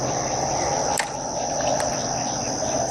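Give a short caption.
Spinning reel being worked.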